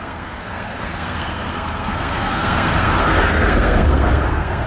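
A truck passing by on the road, its engine rumble and tyre noise growing louder, peaking about three and a half seconds in, then starting to fade.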